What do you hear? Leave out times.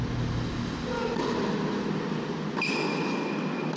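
Tennis rally on an indoor hard court.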